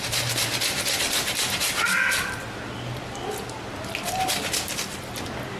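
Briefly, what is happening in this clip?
Tomato being grated by hand on a flat metal grater over a glass bowl.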